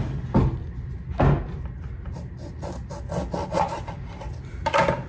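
A lime rolled under the hand on a cutting board, a soft rubbing sound, broken by a few knocks on the board, the loudest about a second in and again about four and a half seconds in.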